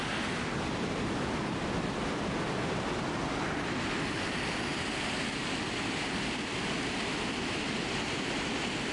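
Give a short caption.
Fast river water rushing over a low man-made falls and rapids: a loud, steady, unbroken roar.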